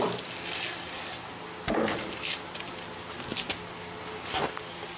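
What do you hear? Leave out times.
A few scattered knocks and clunks over a low steady background.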